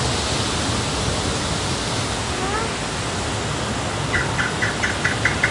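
Steady rushing water on a river-rapids raft ride. Near the end comes a quick run of about eight short, high-pitched pulses.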